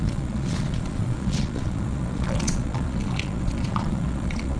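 Boiled basmati rice being lifted from its cooking water in a wire spider strainer: water trickling and dripping back into the pot, with scattered small wet clicks and crackles.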